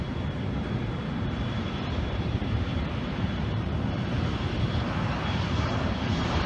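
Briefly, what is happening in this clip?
Southwest Boeing 737's twin jet engines at takeoff power during the takeoff roll.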